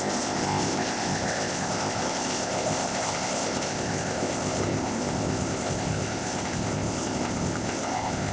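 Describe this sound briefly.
Kubota DC60 combine harvester's diesel engine running steadily as the machine cuts rice, a constant mechanical drone.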